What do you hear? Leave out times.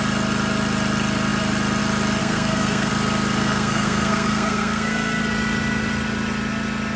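Riding lawn mower engine running at a steady speed while the mower is driven along the street, holding an even pitch with a light whine on top.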